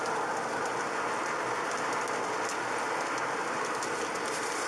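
Steady road and tyre noise of a car driving, picked up inside the cabin by a dashcam microphone, with faint scattered light ticks.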